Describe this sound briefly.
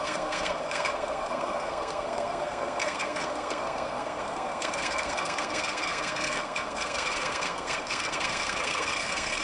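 An engine lathe takes a heavy quarter-inch-deep roughing cut in chrome-plated steel with a carbide insert.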